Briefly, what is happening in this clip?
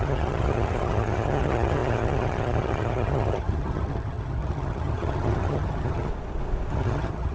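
Touring motorcycle ridden on the road.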